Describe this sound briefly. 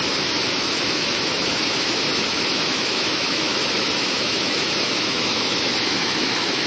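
Waterfall rushing steadily: an even hiss of falling water that does not change.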